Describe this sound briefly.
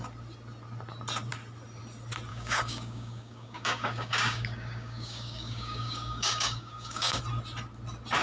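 Gold bangles handled, giving about half a dozen sharp light clicks and taps as they knock against each other and the tabletop. A steady low hum runs underneath.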